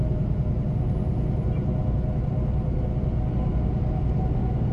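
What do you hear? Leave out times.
Semi truck's diesel engine and tyres at steady highway speed, heard inside the cab: a constant low drone with a steady hum over it.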